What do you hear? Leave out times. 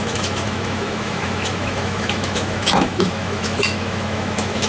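Spoons clinking against glass cups and dishes: scattered sharp clinks.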